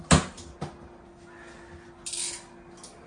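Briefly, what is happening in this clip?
A cardboard box being handled and worked open.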